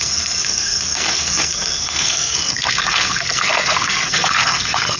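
Hands sloshing and splashing water while washing mango leaves in a basin, busiest from about two and a half seconds in to just past five. Crickets keep up a steady high-pitched chirring.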